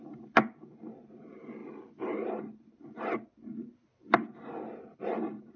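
Egg-shaped buzzing magnets snapping together with a sharp click twice, about half a second in and again after four seconds. Between the clicks come short rasping, rattling stretches as the magnets slide and jostle on the tabletop.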